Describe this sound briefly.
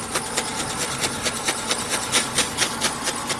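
Wind rumbling on the microphone, swelling in gusts, with a rapid, even ticking throughout.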